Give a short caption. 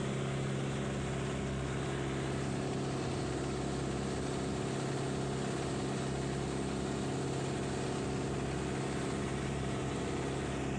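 Mitsubishi 4DR5 four-cylinder diesel engine running steadily under load, driving a flatboat at speed, with water rushing and spraying along the hull.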